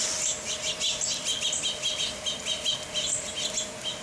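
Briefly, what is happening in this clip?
Small songbirds calling.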